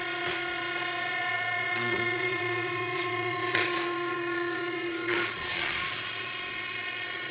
Soundscapes > Indoors
recorded the baler with my iPhone again at work. Who knows, maybe I'll do a 6th.
baler, box, cardboard, crush, crushing, factory, industrial, machine, machiner, machinery, mechanical